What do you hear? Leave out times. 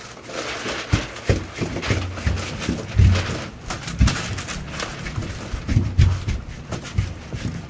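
A freshly sanded metal front door being dusted down by hand: irregular rubbing and wiping strokes over the steel with a few soft knocks against the door, removing sanding dust so the paint will adhere.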